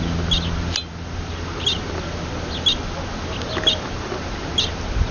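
Small bird chirping in the background, short high notes repeated about once a second. A single sharp click about half a second in.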